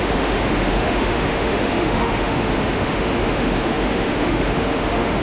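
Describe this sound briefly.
Sewer water rushing steadily through the channel beneath a grated tunnel floor, an even noise that holds at one level throughout.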